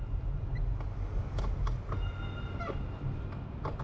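Bicycle rolling over stone plaza paving: a steady low rumble with a few sharp clicks. A high squeal sounds about two seconds in and drops in pitch as it cuts off about a second later.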